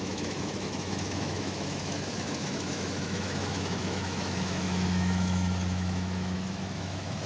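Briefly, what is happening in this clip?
Kubota DC-70 series rice combine harvester running while it cuts and threshes the crop.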